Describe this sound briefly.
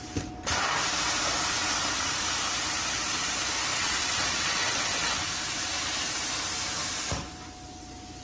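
Plasma cutter cutting thin 26-gauge sheet metal.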